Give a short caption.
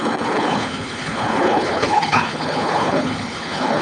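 Round (cylindrical) screen printing machine running its print cycle.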